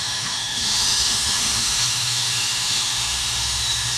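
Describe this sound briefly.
Hobby servo motors in a 3D-printed InMoov humanoid robot whining as they drive its head and arms through test moves.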